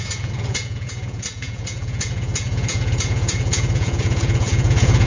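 1941 Farmall M's four-cylinder engine running steadily at idle while the tractor rolls in fourth gear, low range, with a light regular ticking about three times a second over the engine note.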